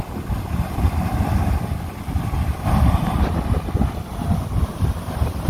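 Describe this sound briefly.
Beehive Geyser erupting: a steady rush of water and steam jetting from its narrow cone, mixed with wind buffeting the microphone.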